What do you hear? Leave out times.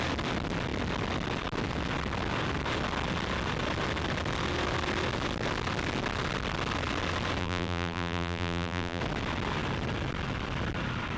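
Heavy wind noise buffeting the side-mounted camera's microphone, mixed with a Honda CBR150R's single-cylinder engine running at road speed.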